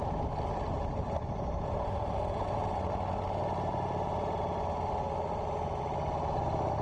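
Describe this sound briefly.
Motorcycle engine running steadily while riding uphill.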